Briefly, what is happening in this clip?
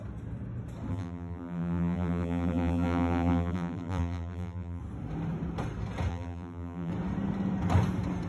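Diesel engine of an automated side-loading garbage truck revving up and back down several times as it moves along the curb and works its lifting arm.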